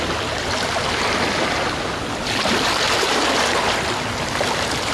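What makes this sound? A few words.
ocean waves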